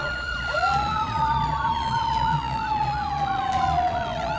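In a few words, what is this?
police siren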